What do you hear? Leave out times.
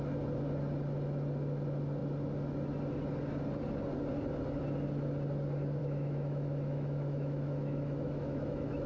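LET L-410's twin turboprop engines and propellers heard from the cockpit: a loud, steady drone with a strong low propeller hum and its octave over rushing air.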